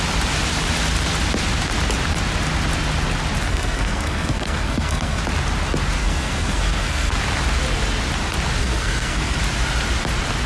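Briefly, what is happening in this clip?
Steady rain falling, with frequent sharp taps of drops landing close by and a low rumble underneath.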